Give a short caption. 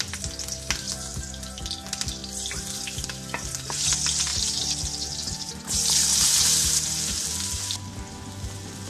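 Cumin seeds and green chillies sizzling in hot oil in a non-stick wok.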